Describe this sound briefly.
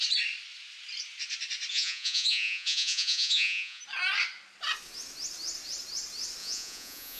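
Wild birds calling and singing: a dense run of rapid repeated chirps and whistles from several birds.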